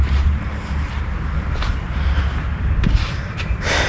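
Footsteps on concrete over a low rumble that is strongest in the first second and then eases.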